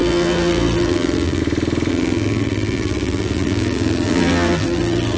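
Kawasaki KFX 400 quad's single-cylinder four-stroke engine running at low speed under light throttle. Its pitch dips and picks back up about four and a half seconds in.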